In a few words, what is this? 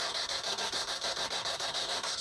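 electronic device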